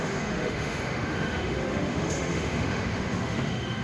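Steady low rumbling background noise, even and unbroken, with indistinct voices mixed in.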